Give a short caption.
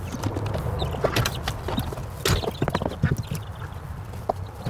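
Poultry calling in the coop, with scattered small knocks and clicks as eggs are picked up and set into a plastic bucket.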